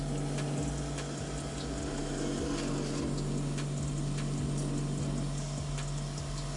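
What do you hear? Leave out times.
Jet-spray pressure washer running steadily while its gun sprays water onto a split air conditioner's outdoor unit. There is a steady motor-pump hum under the hiss of the water jet.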